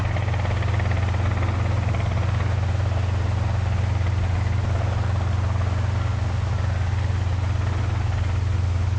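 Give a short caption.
Robinson R22 Beta helicopter running steadily near the ground, its rotor and four-cylinder Lycoming piston engine making an even low drone.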